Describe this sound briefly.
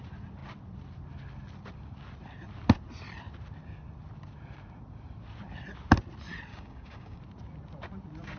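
Strikes landing on a pair of handheld Everlast kick pads.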